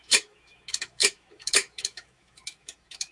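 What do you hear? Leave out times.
Push-button power switch of a Quasar VR-1000 VCR being pressed over and over.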